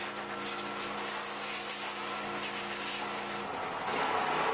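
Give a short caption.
Pressure washer running, its motor humming under the hiss of the water jet as it sprays the engine bay and thermostat housing clean.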